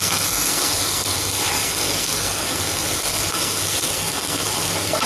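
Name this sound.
frying pan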